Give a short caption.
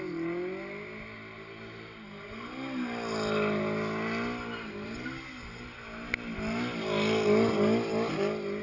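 Turbocharged Honda K24 four-cylinder of a mid-engined 1991 CRX revving hard through donuts, its pitch rising and falling over and over as the rear tyres spin and squeal on asphalt.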